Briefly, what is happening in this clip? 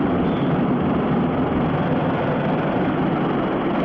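Automatic car wash brushes scrubbing over the car's windows and body with water spray, a loud steady rushing noise heard from inside the car.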